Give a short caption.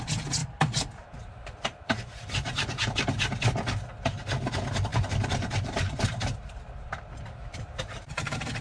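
Hand saw cutting through a wooden board in quick back-and-forth strokes.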